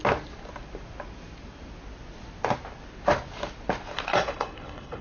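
Fingers picking and scratching at a sealed cardboard trading-card box, trying to open it: a handful of short, sharp scrapes and taps with pauses between.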